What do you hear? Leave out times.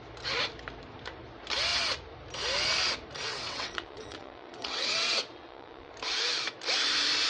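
DCA ADJZ18-10E cordless drill motor run free in the air in a series of short trigger pulls, each spinning up with a rising whine.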